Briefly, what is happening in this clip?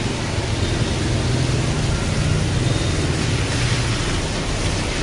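City street traffic in the rain.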